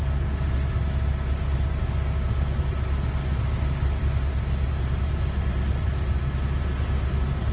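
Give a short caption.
Helicopter in flight heard from inside the cabin: a loud, steady low drone of rotor and engine, with a few faint, steady whining tones above it.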